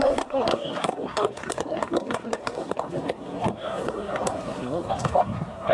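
Men's voices calling and shouting on an outdoor football pitch, with scattered sharp claps or knocks. It is louder for the first moment, then drops to a quieter stretch of short calls.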